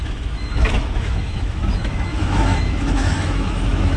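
Goods truck's engine running and road rumble heard from inside the cab while driving in traffic, with one short sharp knock about a second in.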